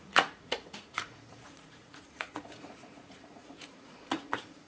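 Rubber stamping by hand: an ink pad and a clear acrylic stamp block knocked and pressed onto paper on a table, about seven light, sharp taps at an uneven pace.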